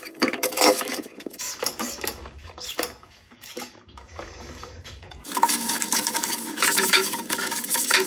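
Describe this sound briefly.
Plastic and glass toiletry jars and bottles being picked up and set down on a wooden cabinet shelf, a quick run of clicks and knocks.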